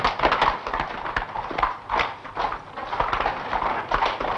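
Horses' hooves clopping in an irregular run of strikes, several a second.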